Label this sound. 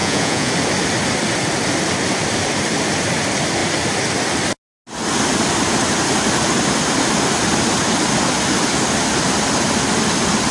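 stream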